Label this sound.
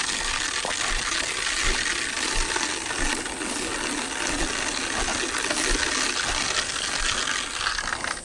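ratchet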